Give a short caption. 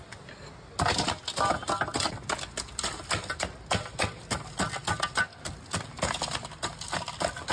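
Metal ice pick chipping a block of ice: rapid sharp strikes with cracking.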